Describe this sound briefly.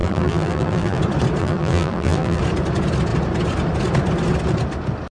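Propeller fighter planes' engines running on a film soundtrack, a steady heavy rumble with scattered clicks.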